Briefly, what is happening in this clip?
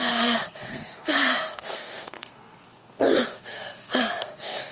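A person's voice making wordless vocal noises.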